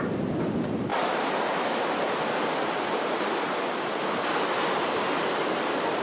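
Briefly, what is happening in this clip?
Steady rushing noise of moving water and wind. It changes abruptly in level and tone several times.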